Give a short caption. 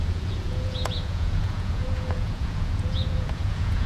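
Wind rumbling on the microphone outdoors ahead of a thunderstorm, with a few short bird chirps scattered through it.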